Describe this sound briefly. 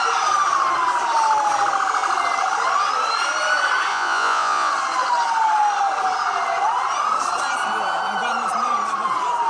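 Police car siren wailing.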